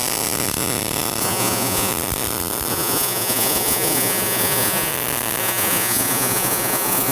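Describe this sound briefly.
Wire-feed welder arc.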